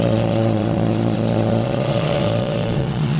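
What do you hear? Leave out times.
Car engine and exhaust droning steadily while driving.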